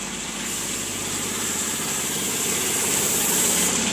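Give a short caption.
Small electric air compressor running steadily.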